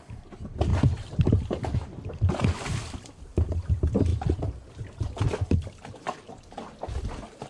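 Irregular knocks and low thumps as propane tanks are handled and set down in an inflatable dinghy, with water sloshing and splashing around the boat. A short rush of splashing comes about two seconds in.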